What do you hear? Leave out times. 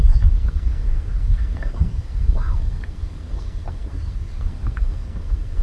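Steady low wind noise on the microphone.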